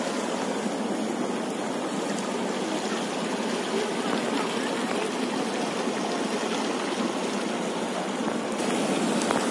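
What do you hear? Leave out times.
Stream water rushing over flat rock above Dainthlen Falls, where it gathers before pouring over the edge.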